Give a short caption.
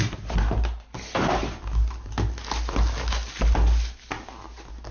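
Plastic shrink-wrap being torn and crinkled off a sealed trading-card box, with light bumps of the box on the table.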